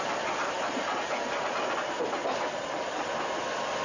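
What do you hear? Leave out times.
Class 234 diesel-electric locomotive running steadily as it is turned on a railway turntable.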